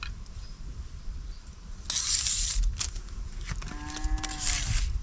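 A single drawn-out animal call, about a second long, about three and a half seconds in, over a low rumble and brief bursts of hiss.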